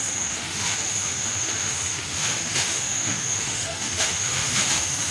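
Busy packing-hall ambience: many workers handling plastic seed bags, with murmured voices in the background and a steady high-pitched whine that breaks off briefly several times.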